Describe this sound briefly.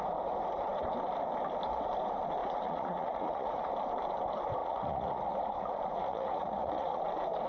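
Steady, muffled swimming-pool noise heard from under the water.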